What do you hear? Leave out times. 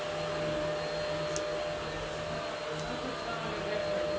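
Room tone with a steady electrical hum.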